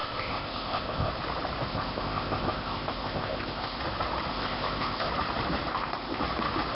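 Steady outdoor background noise, with a few faint clicks near the end.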